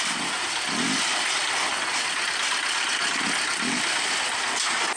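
A heavy truck crossing a railway level crossing at low speed, its engine running, with two pairs of low thumps from the truck. Near the end come two sharp clicks, then the sound cuts off.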